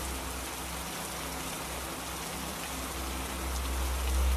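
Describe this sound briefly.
Steady rain, an even hiss.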